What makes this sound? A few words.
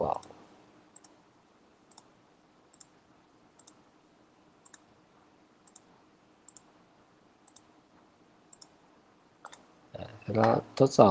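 mouse click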